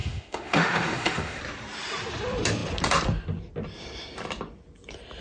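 A door being moved and handled close to the phone: rustling with a few sharp knocks, loudest about half a second in and about two and a half seconds in.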